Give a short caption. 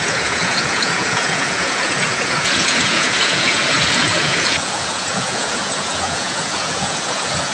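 Shallow rocky stream rushing over stones: a steady hiss of running water that shifts abruptly in loudness a few times.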